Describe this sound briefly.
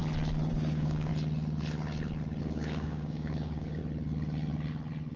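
Airplane engine running steadily with a strong low hum, in three separate stretches.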